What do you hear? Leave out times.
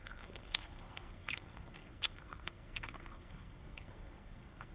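Close-miked chewing and biting of bulgogi gimbap (rice, seaweed, crunchy vegetables and beef): faint, irregular wet mouth clicks and small crunches.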